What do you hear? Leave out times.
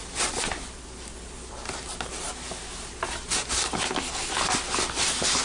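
Bag of yarn being handled.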